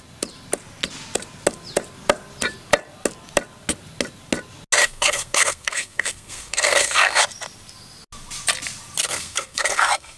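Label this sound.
mortar and pestle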